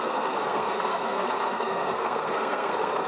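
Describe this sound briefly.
Cine film projector running: a steady mechanical whirr.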